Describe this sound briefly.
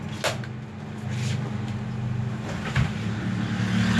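Corded power drills and their cables being set down and moved about on a floor.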